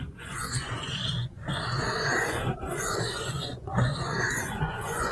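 Spyderco Shaman's Cruwear steel blade scraping back and forth across a wet sharpening stone in freehand sharpening. Long rasping strokes come about one a second, each broken off by a short pause.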